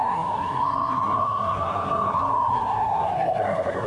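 A vehicle siren wailing slowly: its pitch climbs for about two seconds to a peak, then falls away over the next two seconds.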